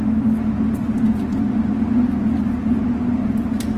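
Steady low mechanical hum of running machinery, with a few faint light clicks.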